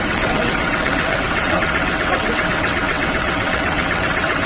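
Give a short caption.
Band sawmill machinery running steadily and unloaded while the log is positioned, not yet cutting.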